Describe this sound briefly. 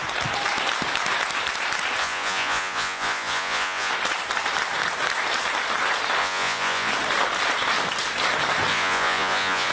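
A small audience clapping steadily in a room, dense hand claps that run on without a break.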